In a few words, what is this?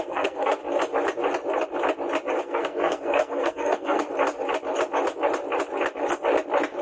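power hammer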